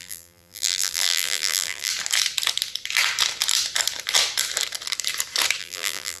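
Foil wrapper of a Magic: The Gathering booster pack being torn open and crinkled by hand: a dense run of crackles and rustles starting about a second in.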